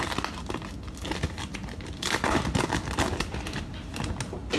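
Crinkly wrapper of a 2020 Bowman baseball card pack being torn open and crumpled in the hands. It makes irregular crackles, the loudest about halfway through.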